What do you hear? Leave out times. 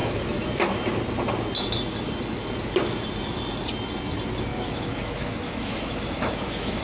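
Glass bottles being handled and set down, clinking sharply several times.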